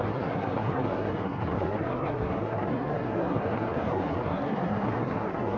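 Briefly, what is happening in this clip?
Steady, even rush of air and propeller noise on a camera carried by a small electric RC airplane in flight.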